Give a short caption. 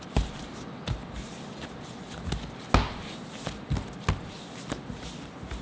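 Whole wheat bread dough being kneaded and rounded by hand on a stainless steel counter, making an irregular series of about ten soft thumps and slaps.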